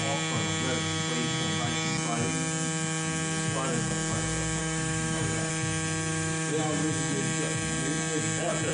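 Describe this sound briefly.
Xion rotary tattoo pen running steadily with a constant electric hum as its needle lines skin.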